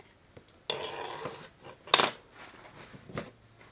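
Hobby supplies being handled on a workbench: a brief rustle about a second in, then a sharp clack of a hard object, likely the plastic water cup, being set down, followed by a few lighter clicks.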